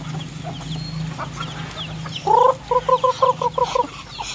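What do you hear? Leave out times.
A backyard flock of chickens clucking while feeding.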